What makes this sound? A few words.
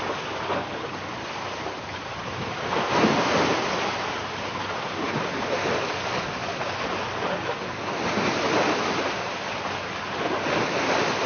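wind and surf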